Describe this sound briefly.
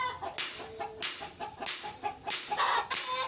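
Hand hammer striking a red-hot steel machete blade, cut from a tractor disc plough, on a steel-post anvil.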